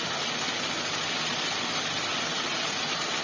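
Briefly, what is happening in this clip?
Chopped tomatoes and onions sizzling and simmering in a pot.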